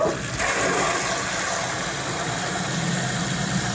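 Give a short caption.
Kitchen faucet's pull-down sprayer running into a plastic bowl in a stainless steel sink, filling it with water.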